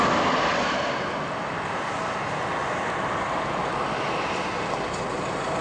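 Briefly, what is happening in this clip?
Jet engines of a TAP Airbus A320-family airliner landing. A high whine falls slowly in pitch as the noise grows to its loudest around touchdown.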